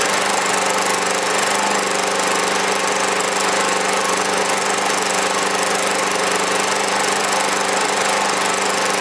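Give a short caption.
Small stationary engine running steadily at a constant speed, loaded by a generator putting out about 350 watts. It is running on its normal fuel without HHO.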